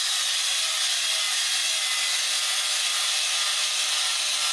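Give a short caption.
A 4.5-inch Milwaukee angle grinder running with a coarse Scotch-Brite stripping pad against the bottom of a cast iron skillet, steady and unbroken: an abrasive hiss over the motor's steady whine. It is surface prep, smoothing out imperfections in the iron before seasoning.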